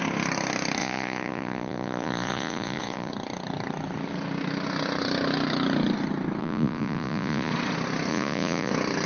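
Race car engines running as several cars lap a dirt oval, the sound swelling and fading as cars pass. A single sharp click about six and a half seconds in.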